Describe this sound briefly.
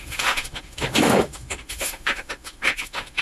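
Small flat-pack fittings (metal screws, brackets and cam locks, wooden dowels) picked up and set down on cardboard.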